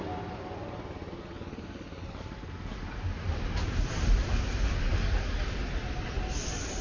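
Subway train rumbling through a station, growing louder about three seconds in, with brief bursts of hiss.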